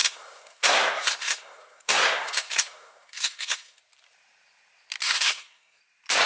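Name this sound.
shotgun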